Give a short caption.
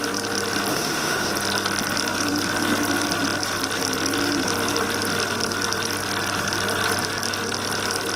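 Small belt-driven bench lathe running steadily, its electric motor and round drive belts spinning a brass gear with an even whirring hum.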